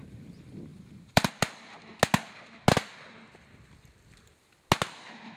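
A volley of shotgun blasts at passing ducks, about seven sharp shots in quick groups of one or two, each with a short echo. A last quack is heard at the very start.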